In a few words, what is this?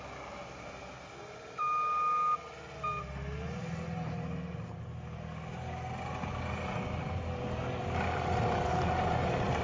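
track loader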